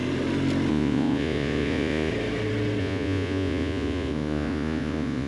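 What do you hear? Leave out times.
Dual-sport motorcycle engine running under way.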